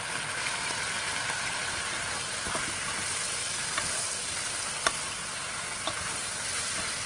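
Beef spareribs searing in hot oil in a pan, a steady sizzle, with a wooden spoon stirring the meat and knocking a few times against the pan; the sharpest knock comes about four and a half seconds in.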